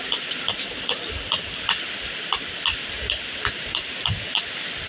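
Bubbles of a rainbow silicone pop-it fidget toy pressed in one after another by fingers, giving short popping clicks about three a second at an uneven pace.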